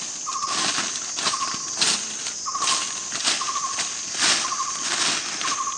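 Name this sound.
leaf litter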